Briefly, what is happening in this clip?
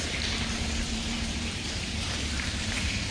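Water dripping and trickling in a wet brick tunnel: many small drops and splashes over a steady watery hiss, with a faint low hum underneath.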